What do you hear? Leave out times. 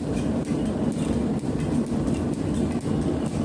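Metalworking planer running under power, taking a steady cut in a steel flame-cut plate and peeling off chips: a continuous mechanical clatter with many small clicks.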